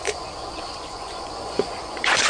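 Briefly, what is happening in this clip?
Steady chirring of insects.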